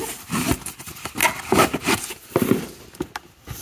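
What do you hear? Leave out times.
Handling noise from a handbag held close to the microphone: irregular rustling, rubbing and scraping with small clicks as hands move the bag and its lining about.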